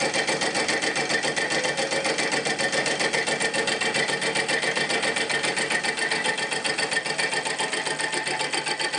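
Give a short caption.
Homemade solenoid engine running: a truck PTO idle solenoid pulls its plunger on each stroke, switched by a microswitch off the crank, and turns a heavy flywheel. The result is a rapid, even, steady mechanical clatter as the engine is left to get up to speed.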